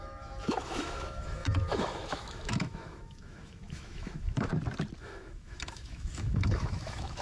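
A hooked redfish thrashing and splashing at the surface beside a small boat while a landing net is dipped at it. About half a dozen irregular splashes come over a low steady rumble.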